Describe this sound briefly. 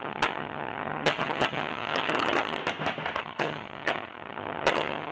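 Fireworks display: many sharp bangs from bursting shells, coming thick and fast over a continuous crackling din.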